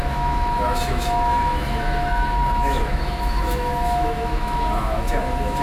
Zhuwei Station, New Taipei City - In subway stations
Danshui District, New Taipei City, Taiwan, 8 November